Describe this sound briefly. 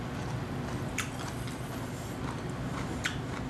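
Spicy mixed noodles (bibimguksu) slurped several times.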